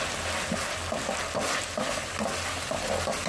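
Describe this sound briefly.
Minced pork and carrot sizzling in an aluminium wok as a wooden spatula stirs and scrapes them.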